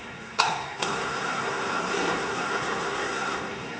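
Weight-type powder filling machine discharging sugar: a sharp clack about half a second in, then the feed running steadily with a thin whine for about two and a half seconds, stopping shortly before the end as the dose drops into the funnel.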